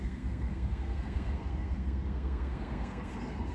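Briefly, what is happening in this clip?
Ford Excursion's 6.8-litre V10 running on the move, a steady low drone of engine and road noise.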